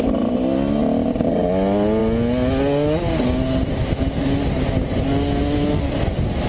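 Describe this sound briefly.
Yamaha YZ125 two-stroke motocross engine running under way, heard from on the bike. Its pitch repeatedly sweeps up as it revs and drops back, several times over.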